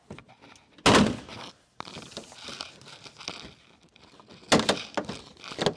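Plastic front bumper cover of a 2013 Lexus ES350 and the engine splash guard being pulled and shoved into place by hand, knocking and scraping together. One loud thump comes about half a second in, and a quick run of knocks near the end.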